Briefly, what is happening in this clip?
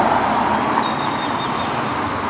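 Street traffic: cars passing on a city street.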